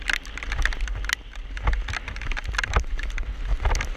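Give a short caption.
Mountain bike ridden fast down a wet gravel trail, heard on a bike-mounted action camera: a constant wind rumble on the microphone under a dense, irregular clatter of clicks and rattles from the bike and its tyres on the stones.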